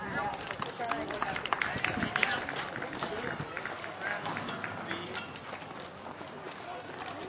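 Baseball spectators and players calling out and cheering with scattered sharp claps as the ball is put in play off a hit, the noise thinning out over the last few seconds.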